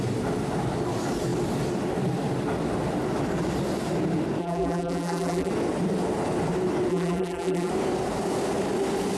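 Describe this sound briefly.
Keihan 8000 series limited express train pulling out of the station, its motors humming and wheels clicking over the rail joints as it gathers speed.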